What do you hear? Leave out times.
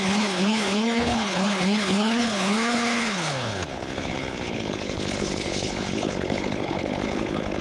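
Chainsaw running in bursts of full throttle with idling in between.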